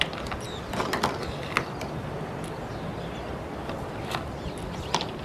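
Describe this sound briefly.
Outdoor background noise, steady, with birds chirping now and then and a few light clicks.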